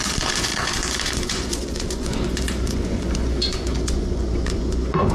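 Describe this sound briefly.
Kitchen handling sounds: scattered knocks and clicks of utensils and cookware.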